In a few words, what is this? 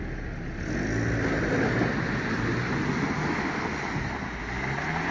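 diesel engine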